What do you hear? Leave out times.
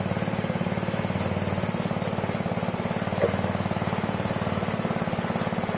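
Small 5.5 hp petrol engine running steadily under load, driving a grinder that crushes field snails into paste. A few short sharp cracks stand out now and then.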